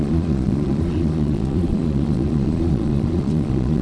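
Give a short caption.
Steady, deep rush of cabin noise inside a Boeing 767-300ER airliner on final approach, from airflow and engines, with a few faint ticks.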